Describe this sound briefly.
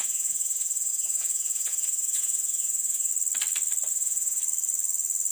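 Steady high-pitched chorus of forest insects, with scattered sharp clicks and knocks from bamboo poles being handled.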